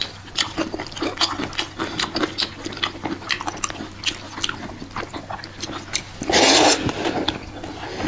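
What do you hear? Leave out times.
Close-up eating sounds: steady crunching and chewing of crispy deep-fried fish, broken by four loud slurps of noodles.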